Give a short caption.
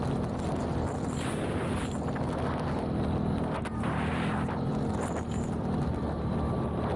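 CFMoto 850 quad's engine running at a steady pace while riding, with a few brief hissy rushes of noise now and then.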